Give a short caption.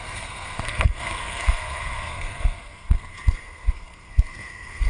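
Wind and sea-water rush on a head-mounted action camera's microphone aboard a sailboat, broken by a series of short low thumps and knocks.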